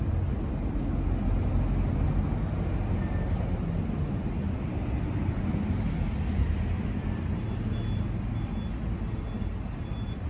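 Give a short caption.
Large truck's diesel engine running steadily, with road traffic noise.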